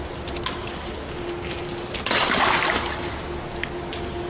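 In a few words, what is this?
footstep splash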